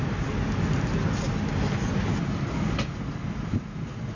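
Steady low rumble of background noise inside an airliner cabin, with a few sharp clicks over it.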